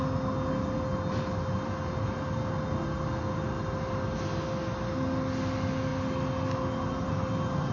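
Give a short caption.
Automatic tunnel car wash at work: a steady rush of water spray and spinning cloth brushes over a constant machinery hum.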